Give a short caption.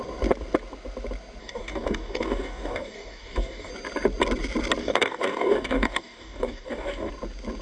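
Underwater sound picked up by a camera on a speargun: a steady rush of water around the housing, crossed by many scattered clicks and knocks.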